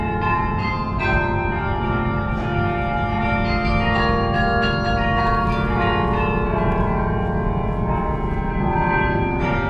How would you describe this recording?
Brugge Belfort Carillon - Bohemian Rhapsody - 2nd October 2019 11:37. Field recording of the Brugge Belfort Carillon performing a rendition of Bohemian Rhapsody. Gear: Sony PCM-M10 built-in mics